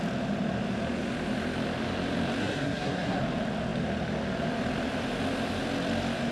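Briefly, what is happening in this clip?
Several clone-class dirt-track racing karts with small single-cylinder four-stroke engines running at racing speed, their engines blending into one steady, overlapping drone.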